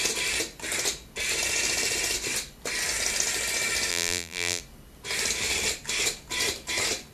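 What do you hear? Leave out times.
A four-wheel-drive omnidirectional robot's electric drive motors whir steadily as its metal omni wheels roll on a wood floor.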